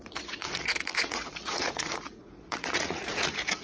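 Plastic grocery packaging and bags crinkling and rustling as the food is handled, in irregular crackles with a short lull a little past halfway.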